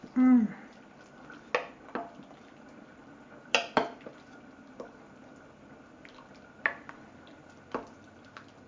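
A wooden spoon stirs a sauce with a fresh cornstarch slurry in a slow cooker. It knocks now and then against the crock, in scattered sharp knocks, the loudest pair about four seconds in.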